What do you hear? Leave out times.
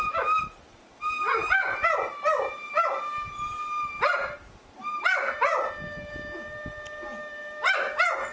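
A dog howling and yipping along to a plastic recorder. The recorder plays steady held notes while the dog's voice rises and falls in short wavering cries over them.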